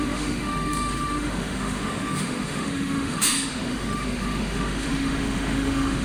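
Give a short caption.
Sgariboldi feed mixer wagon running while it drives slowly along the feed alley and unloads mixed feed from its side discharge chute: a steady mechanical drone from its engine and mixing augers, with a faint held whine.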